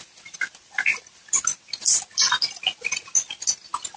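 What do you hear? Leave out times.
Light rain.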